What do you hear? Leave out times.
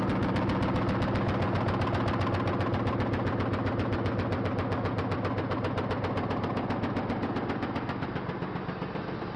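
Industrial Dilo needle-punching machine running, its needle board hammering up and down in a fast, even clatter as the barbed needles punch the fibres into the felt.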